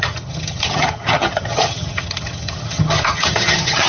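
Clear plastic toy packaging crinkling and crackling as it is handled. Irregular sharp crackles, loudest in a burst near the end.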